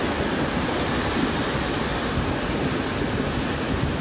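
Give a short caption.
Floodwater rushing down a concrete channel and pouring over a low bridge: a steady, loud rush of muddy water.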